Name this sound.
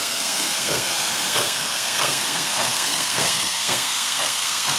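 steam locomotive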